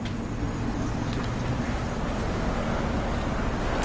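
Steady outdoor background rumble like road traffic, with a faint low hum and a few light clicks.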